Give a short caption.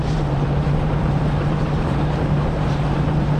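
Heavy diesel engines of Caterpillar D8K crawler dozers running steadily under load, a constant low engine note with a mechanical din over it.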